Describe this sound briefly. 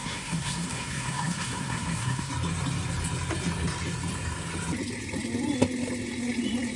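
Water running steadily.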